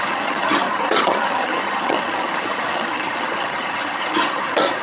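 Two sharp knocks, about a second in and near the end, with a fainter one around two seconds, over a steady background hiss.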